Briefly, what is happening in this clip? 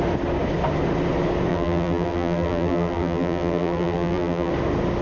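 Motor vehicle driving at a steady speed: an even, loud drone with a single steady tone held over it, no change in pace.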